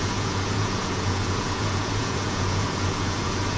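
Steady background hiss with a low, even hum: room tone and recording noise, with no distinct event.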